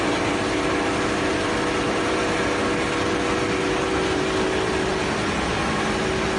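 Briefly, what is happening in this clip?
BSGH BS-N125 dry copper wire granulator running: crusher, conveyor and separator motors make a steady mechanical hum with several steady tones.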